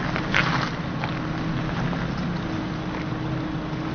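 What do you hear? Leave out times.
A four-wheel-drive ute's engine running steadily as it drives along a rocky dirt track, with a few stones clicking under the tyres.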